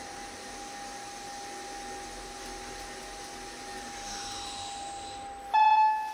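Station elevator running with a steady whirring hiss and a faint constant tone. About four seconds in, the pitch falls as the car slows to a stop, then a single loud chime rings and fades out.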